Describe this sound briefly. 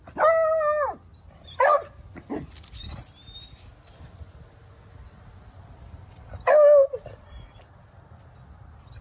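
Beagle barking.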